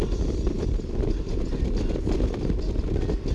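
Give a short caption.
Touring motorcycle running at highway speed, its steady engine rumble mixed with heavy wind rush over the microphone.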